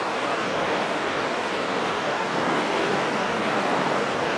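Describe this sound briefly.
A 15-inch gauge steam locomotive hauling coaches, heard as a steady rushing noise of its exhaust and wheels on the rails that grows gradually louder as it approaches.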